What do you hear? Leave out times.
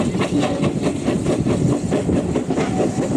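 Small industrial saddle tank steam locomotive working hard.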